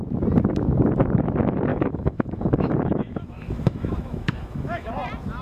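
Wind buffeting the microphone on an open field, a heavy low rumble that eases about halfway through, with a few sharp knocks. Distant players' shouts and calls come in near the end.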